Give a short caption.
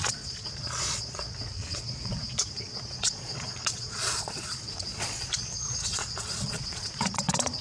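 Irregular sharp crackles and snaps of crisp roasted duck skin and meat being torn apart by hand and eaten, over a steady high insect buzz.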